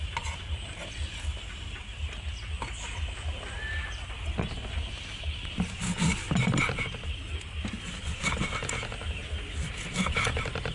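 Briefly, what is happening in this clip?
Scattered knocks and taps of a kitchen knife on a wooden cutting board as red onion, garlic and limes are cut and scraped into a bowl.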